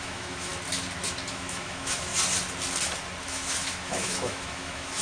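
Crinkling, rustling and short crisp clicks of adhesive tape and a paper firecracker belt being handled, taped and cut with scissors, a few scattered ticks at a time over a steady low hum.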